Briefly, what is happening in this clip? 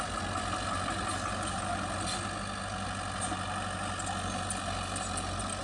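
Heavy diesel engine of earth-moving equipment running steadily at a low, even pitch.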